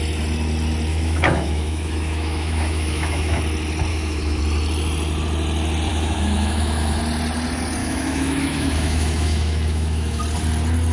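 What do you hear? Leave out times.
Caterpillar 320D hydraulic excavator at work, its six-cylinder diesel engine running steadily, the note rising and falling a little with the load of digging and swinging.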